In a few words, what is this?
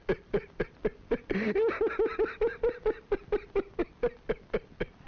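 laughter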